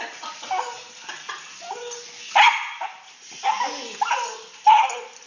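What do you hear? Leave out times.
A dog barking and whining excitedly in short, high yips, some falling in pitch.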